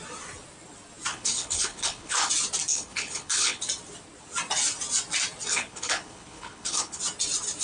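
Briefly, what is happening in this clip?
A deck of playing cards being handled: a long run of quick, irregular light clicks and snaps of the cards, with a couple of short pauses.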